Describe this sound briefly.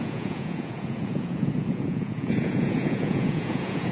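Stormy sea surf breaking and washing up a pebble beach, a steady rushing wash of waves, with wind buffeting the microphone.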